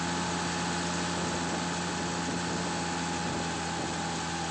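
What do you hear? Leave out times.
Massey Ferguson 399 tractor's six-cylinder diesel engine running at a steady speed under way, with a thin high whine over the engine note. The sound holds even, with no change in speed or load.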